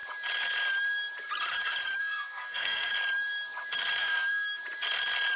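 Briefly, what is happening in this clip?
DIY CNC router's spindle whining at a steady high pitch as its bit mills into wood.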